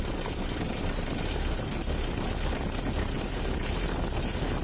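Mitsubishi L300's 4D56 four-cylinder diesel engine idling steadily, heard close at the engine bay just after valve and injection-pump adjustment, running smooth and dry, not too rough. The sound cuts off abruptly near the end.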